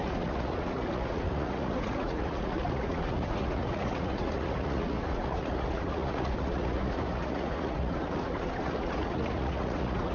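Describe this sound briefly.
Steady sound of running water, like a flowing stream, even and unbroken.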